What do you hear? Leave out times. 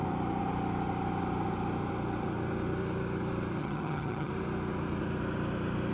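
Ride-on power trowel's engine running steadily as its twin rotors float and smooth a fresh concrete slab. It makes a steady drone whose pitch shifts slightly a few times.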